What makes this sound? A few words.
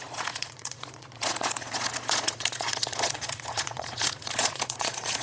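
plastic bag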